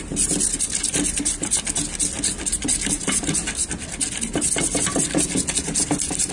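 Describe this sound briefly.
Metal wire whisk beating a thick rice-and-gram-flour batter in a metal bowl: rapid wet clicking and scraping of the wires against the bowl.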